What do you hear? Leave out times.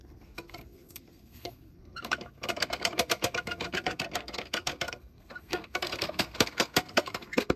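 Clicking, knocking and bursts of fast rattling from a bagless vacuum's plastic dust canister being handled and shaken out, with the plastic bag under it rustling.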